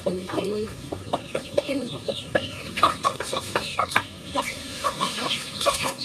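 A flock of free-range Nepali local chickens, hens and roosters, clucking in many short overlapping calls.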